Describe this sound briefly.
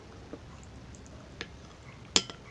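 Close-up eating sounds of a man chewing chocolate cake: faint mouth smacks and small clicks.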